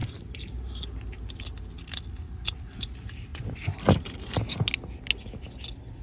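Scattered small clicks and rattles of plastic wiring-harness connectors and corrugated wire loom being handled as the comma pedal's connector is brought up to the Chevy Bolt EV's accelerator-pedal harness plug. The sharpest click comes about three and a half seconds in.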